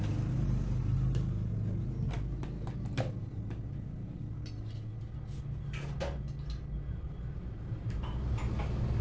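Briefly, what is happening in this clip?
Dishes and metal utensils clinking and knocking at irregular intervals in a kitchen, over a low steady hum.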